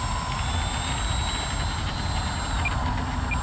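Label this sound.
RC plane motor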